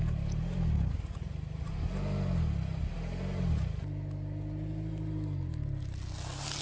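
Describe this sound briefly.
A car's tyre rolls slowly onto objects on asphalt under a steady low rumble of the car, with several short crackling, crunching bursts as brittle things break under it.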